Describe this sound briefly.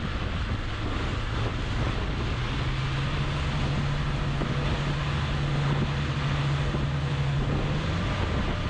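Mercury Verado outboard running hard as the boat gets under way.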